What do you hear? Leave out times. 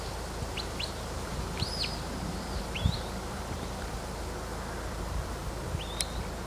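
Shepherd's whistle commands to a working sheepdog.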